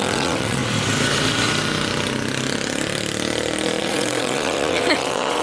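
Isuzu MU-7 SUV's diesel engine idling steadily, with one brief rising squeak about four and a half seconds in.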